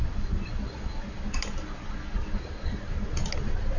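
Computer mouse clicking: two quick clicks, each a close double tick, about one and a half seconds in and again near the end, over a faint low background rumble.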